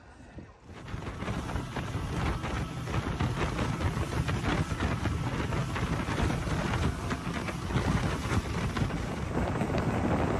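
Wind buffeting the microphone aboard a small outboard motorboat under way, with water rushing past. The buffeting comes in about a second in, after a quieter moment.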